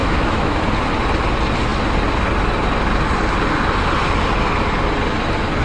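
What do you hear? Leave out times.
Bus terminal ambience: a steady rumble of bus engines and traffic.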